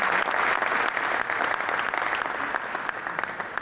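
Audience applauding, the clapping thinning out and fading, with a few scattered single claps standing out near the end.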